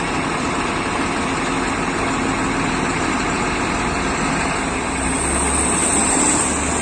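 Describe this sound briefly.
Diesel engine of a coach bus running as the bus pulls away.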